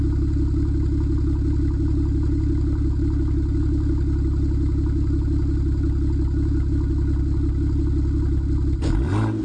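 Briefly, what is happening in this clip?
BMW 335i's twin-turbo N54 straight-six, breathing through Remus Race axle-back mufflers and catless 3-inch downpipes, idling steadily with the car standing still.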